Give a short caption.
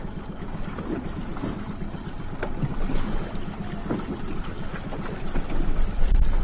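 Small boat's outboard motor running steadily under way, with water rushing and splashing along the hull.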